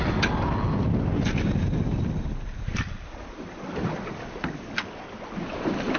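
Wind buffeting the microphone over the wash of a choppy sea around a boat, with a few sharp clicks. The wind noise eases about halfway through.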